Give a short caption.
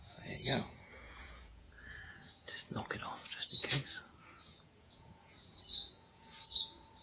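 A small bird chirping.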